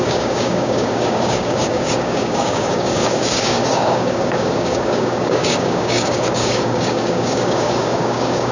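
Pen drawing on paper: short, irregular scratching strokes, with one sharper tap a little past halfway, over a faint steady low hum.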